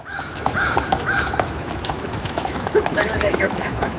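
Horse's hooves clopping on a paved road as a horse-drawn carriage approaches, over outdoor ambience. A bird calls three short times near the start.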